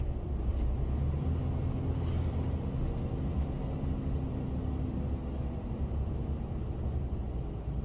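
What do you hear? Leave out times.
Scania bus diesel engine heard from inside the cabin at the rear, worked hard with a loud, deep thrash.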